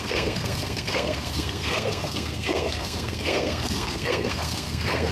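Water splashing and sloshing in repeated strokes, a little faster than one a second.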